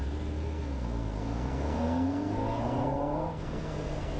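Kawasaki Ninja ZX-10R's inline-four engine accelerating under the rider: the engine note climbs steadily for about two seconds, then drops back and holds steady near the end.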